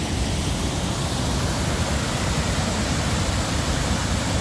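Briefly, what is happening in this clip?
Steady rush of river water pouring over a low curved weir into foaming white water.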